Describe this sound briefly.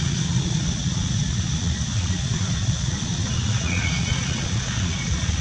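Steady, high insect drone over a low, even rumble.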